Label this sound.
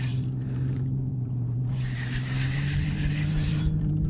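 fishing reel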